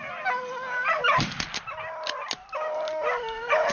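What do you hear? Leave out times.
Beagles baying in long, overlapping bawls as they run a rabbit, with a few sharp snaps of brush breaking.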